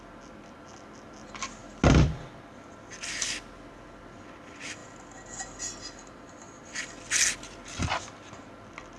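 Handling noises on a work surface: a loud thunk about two seconds in, then a short rustle, scattered sharp clicks and another thunk.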